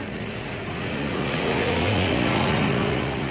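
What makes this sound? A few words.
engine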